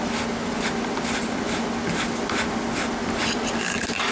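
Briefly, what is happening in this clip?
Scattered light clicks and scrapes of a screwdriver working the stock screws and of the air rifle's metal and wooden parts being handled.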